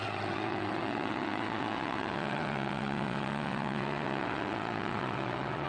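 Fiat 480 tractor's three-cylinder diesel engine running steadily under load as it pulls a tine cultivator through ploughed soil.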